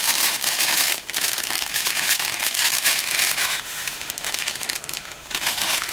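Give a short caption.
A steady high insect trill.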